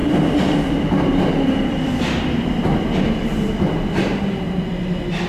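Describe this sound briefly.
Subway train pulling into a station and slowing.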